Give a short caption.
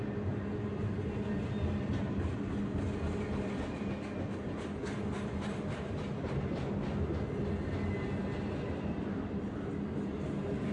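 Double-stack container train of well cars rolling past at speed: a loud, steady rumble of steel wheels on rail with a running clatter of wheels over the rail joints.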